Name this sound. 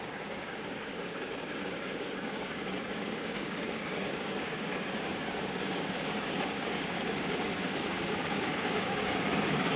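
steam train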